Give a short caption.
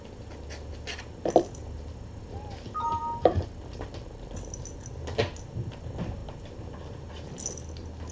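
Kittens playing with toys on a floor.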